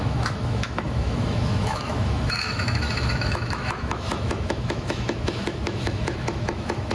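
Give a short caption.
Cleaver chopping cooked pork stomach on a thick plastic chopping board.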